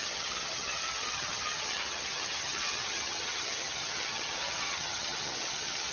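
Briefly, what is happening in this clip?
Waterfall rushing steadily into its pool: an even, unbroken hiss of falling water.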